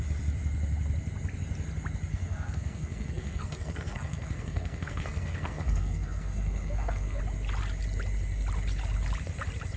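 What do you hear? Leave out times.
Small splashes and ticks of wading through shallow water among reeds, over a steady low rumble and a constant high insect whine.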